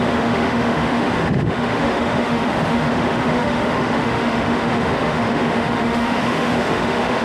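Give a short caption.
JR Kyushu 787 series electric train standing at the platform, its air-conditioning and auxiliary equipment giving a steady whir with a constant low hum.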